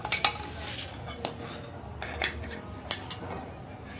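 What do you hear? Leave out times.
Metal parts of a donkey pump's crank set clinking and knocking together as they are fitted by hand into the pump housing: a handful of sharp metallic clinks.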